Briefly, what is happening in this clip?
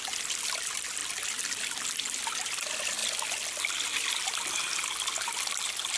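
Spring water trickling and splashing off a makeshift bark spout into a muddy pool, with small clicks and knocks as hands handle the wet wood.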